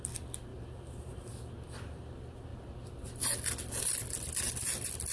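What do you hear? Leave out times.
Adhesive medical tape being torn and handled.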